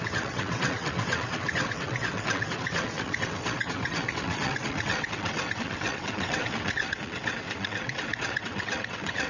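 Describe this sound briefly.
Homemade Stirling engine running steadily, its pistons, crank and flywheel making an even, fast repeating mechanical beat.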